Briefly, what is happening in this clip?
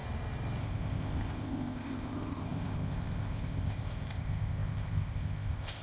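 HP Color LaserJet Pro MFP M177fw colour laser printer printing a page, its motors and paper-feed rollers running steadily.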